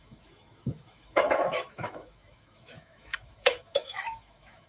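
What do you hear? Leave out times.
Kitchen clatter: a glass bowl and cooking utensils knocking and clinking against each other and the pan, in a string of about eight sharp separate knocks and clinks.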